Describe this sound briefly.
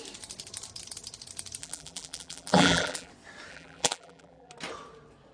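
Rapid, continuous clicking of hand-held pens worked as fast as possible in a race.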